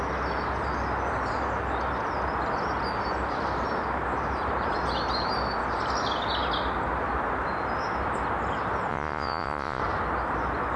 The Drive High Street Little Moor Highbury Brentwood Avenue Fairfield Road
The dawn-lit moon
hangs
in the cold of the frosted dawn
Motorway sound is unrelenting
Sparrows chat and robin sings
inside the traffic’s seething
England, United Kingdom, 1 March